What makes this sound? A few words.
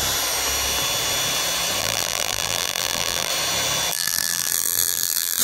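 circular saw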